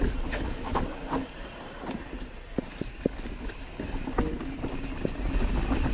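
Mountain bike descending a dirt trail at speed: the tyres rumble over the ground while the bike rattles and clatters with irregular sharp clacks and knocks as it hits bumps.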